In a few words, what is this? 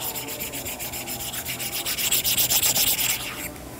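stylus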